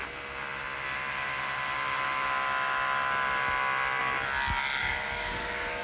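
Wahl Stable Pro electric clipper buzzing steadily as it shaves deer hide hair down to the bare skin. About four and a half seconds in, the buzz thins and there are a couple of soft knocks.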